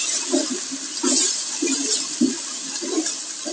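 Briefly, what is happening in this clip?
Hot oil sizzling in a nonstick pot while a spatula stirs and scrapes against it.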